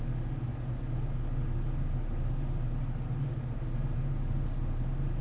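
Steady low hum under an even hiss that holds unchanged, with no distinct knocks or strokes.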